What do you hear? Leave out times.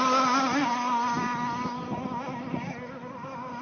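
Hydroplane boat's engine running at speed across the water, its pitch wavering.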